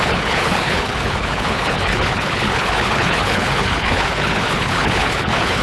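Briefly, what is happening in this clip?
Heavy downpour heard from inside a moving car: a loud, steady hiss of rain on the roof and windscreen over a low road rumble, with no let-up.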